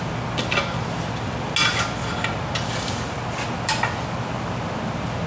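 A few short light clicks and clatters from handling a tape measure and the shutter's base stop angle while marking centre points, the loudest about one and a half seconds in, over a steady low hum.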